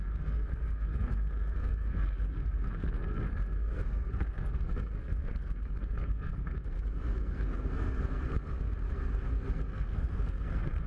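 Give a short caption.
Polaris RZR 900 side-by-side driving at speed, heard from inside its open cab: the engine runs loud and steady, holding a near-constant pitch, over a deep rumble.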